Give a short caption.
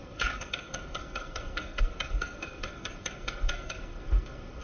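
Paintball gunfire: scattered sharp pops, some in quick pairs and triplets.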